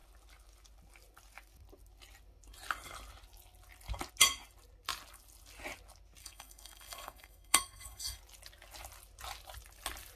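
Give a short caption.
Flour and water being mixed and kneaded into a wet dough in a glass bowl, with a metal spoon clicking against the glass and wet squelching of the dough.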